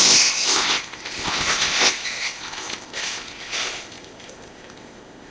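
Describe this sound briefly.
Clear plastic wrapping being pulled off a 3D printer and handled, in irregular crinkling rustles with some tearing.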